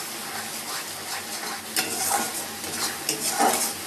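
Thick masala paste sizzling as it fries in oil in a metal kadai, stirred with a metal spatula that scrapes against the pan in several sharp strokes, about one and a half seconds in and again near the end. This is the spice paste and ground spices being fried together.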